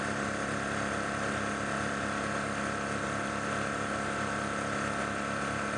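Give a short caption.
Electric high-pressure scuba compressor (DAVV SCU100) running and filling a carbon-fibre air tank: a loud steady mechanical hum with a regular low pulsing from the pump.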